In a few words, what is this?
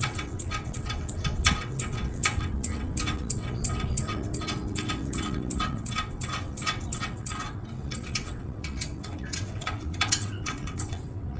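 hand tools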